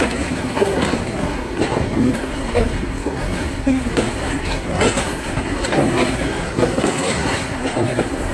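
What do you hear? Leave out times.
Passenger coaches rolling slowly past, their steel wheels clacking over rail joints and points in irregular strings of clicks.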